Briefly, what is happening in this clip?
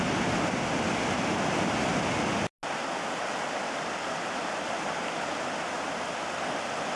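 High water gushing out of a dam outlet tunnel into a concrete channel, a loud steady rush of churning whitewater.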